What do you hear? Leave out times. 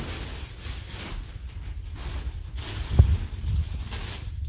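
Plastic carrier bag rustling as groceries are rummaged for and pulled out of it.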